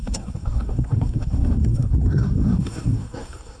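Steel push-module frame and plastic sled of a motorised towing unit knocking and rattling irregularly as a man rocks and presses down on them with his weight, testing the frame's strength; it holds without breaking.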